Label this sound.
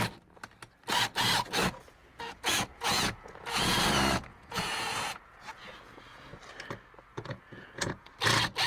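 power drill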